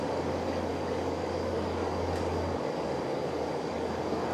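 Steady rushing noise of jet aircraft machinery, with a thin high whine held throughout and a low hum that drops out about two and a half seconds in.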